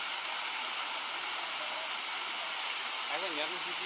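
Steady rush of flowing water, an even hiss that holds at one level throughout, with a faint murmur of a voice shortly before the end.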